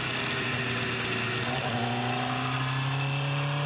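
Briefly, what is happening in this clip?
Formula 1000 open-wheel race car's 1000 cc motorcycle engine at racing speed, heard from on board.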